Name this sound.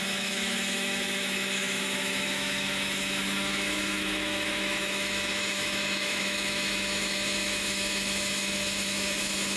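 RC helicopter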